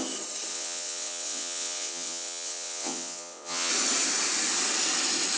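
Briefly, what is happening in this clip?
Plasma cutter cutting through rusty sheet steel: a steady hiss of air and arc with a few light knocks.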